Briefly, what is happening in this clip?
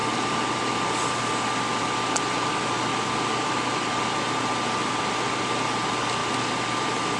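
Steady fan-like hum and hiss, even in level throughout, with a constant whine running through it.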